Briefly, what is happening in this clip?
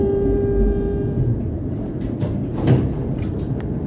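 Interior of a Warsaw tram in motion: a constant rumble under an electric traction-motor whine.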